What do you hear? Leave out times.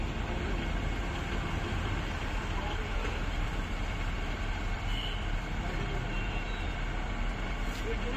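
Belt-driven sugarcane juice crusher running steadily, its gears and rollers turning and crushing cane with a continuous mechanical noise.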